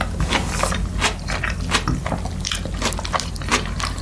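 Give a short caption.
Close-miked chewing of Puszta salad (pickled cabbage, peppers and onion) with herring: a steady run of small wet crunches and mouth clicks.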